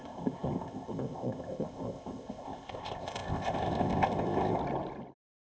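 Underwater bubbling and gurgling from a diver's helmet exhaust bubbles, with scattered clicks and knocks. It cuts off suddenly about five seconds in.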